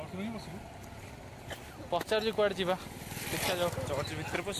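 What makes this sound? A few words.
vehicle engine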